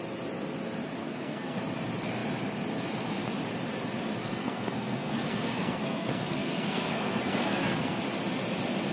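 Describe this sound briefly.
Radial drilling machine's open gearbox running.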